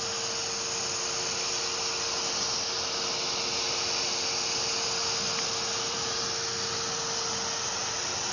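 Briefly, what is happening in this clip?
LVLP paint gun hissing steadily as it sprays a wet coat of clear onto a car door, with a steady low tone under the hiss.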